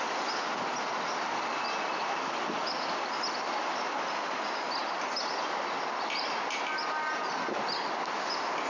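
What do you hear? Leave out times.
Steady rolling noise of a slow Union Pacific freight train going by, with many small birds chirping over it.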